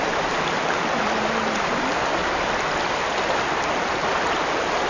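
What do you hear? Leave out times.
Shallow river water running over rocks, a steady, even rush, with a few faint small clicks now and then.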